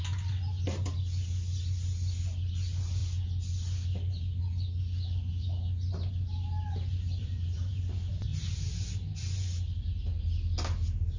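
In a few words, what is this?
spray can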